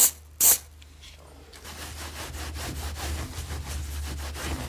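Two quick squirts from a trigger spray bottle onto the polished steel hatchet head, then a cloth wiping the head in rapid back-and-forth rubbing strokes.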